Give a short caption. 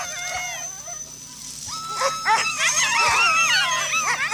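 A team of Inuit sled dogs tethered on a chain, whining and barking with many voices at once, their cries rising and falling in pitch.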